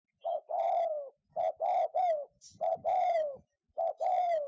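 Spotted dove cooing: four phrases in quick succession, each one or two short notes followed by a longer coo that slides down in pitch, starting about half a second in.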